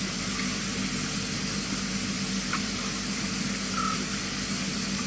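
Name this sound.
microphone hiss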